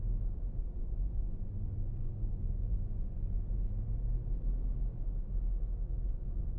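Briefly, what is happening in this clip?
Steady engine and road noise inside a moving car's cabin, the engine note shifting in pitch several times as the car changes speed.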